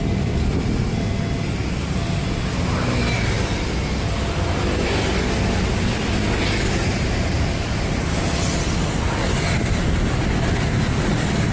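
Steady road traffic noise: a continuous low rumble of passing cars and motorbikes, getting a little louder near the end.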